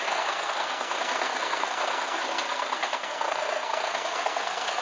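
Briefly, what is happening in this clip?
Heizohack truck-mounted wood chipper running under load, chipping branches and logs as they are fed in.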